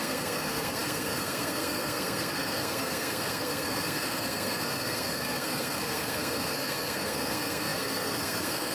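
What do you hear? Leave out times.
A 500,000 BTU propane torch burning at full output, a loud, steady rush of flame.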